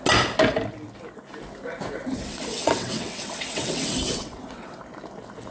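Sharp knock of a kitchen utensil or pot near the start, then a kitchen tap running for about two seconds.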